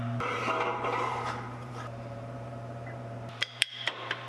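A steady low hum, with a few light metal clicks near the end as the arm of a splined front sway bar is fitted against the steel chassis frame.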